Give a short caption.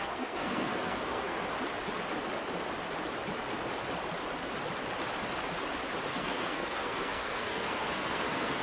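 River water rushing over shallow, choppy riffles.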